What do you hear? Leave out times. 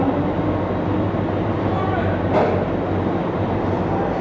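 AAV-7A1 amphibious assault vehicle's diesel engine running steadily, with its steel tracks and hull rattling and whining as it is marshalled across the well deck.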